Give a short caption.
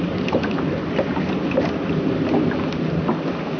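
Small waves lapping against the hull of a boat sitting on the water, with light wind, and a few faint, scattered clicks and knocks.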